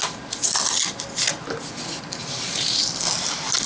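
Blue painter's tape being handled and peeled on a wooden chair rung: soft crackles and ticks, with a longer faint peeling rasp about three seconds in.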